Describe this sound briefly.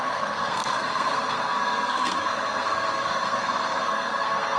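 1/14-scale RC hydraulic excavator and tipper truck at work: steady simulated diesel engine sound from their sound modules, mixed with the whine of the excavator's electric hydraulic pump.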